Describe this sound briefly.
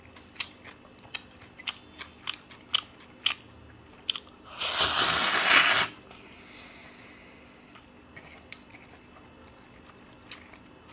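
Close-up eating of cold noodles.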